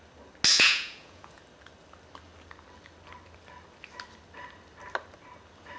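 A small poodle-type dog gives one short, sharp, noisy huff about half a second in, then only faint small ticks and clicks follow.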